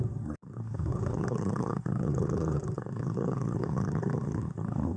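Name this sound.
cat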